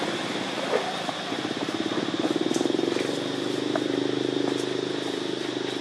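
A motor vehicle's engine running steadily, louder from about two seconds in, with a few faint clicks.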